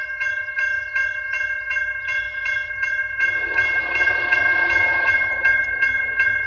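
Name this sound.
crossing bell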